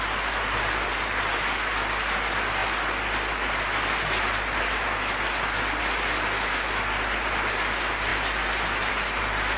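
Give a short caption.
Concert audience applauding.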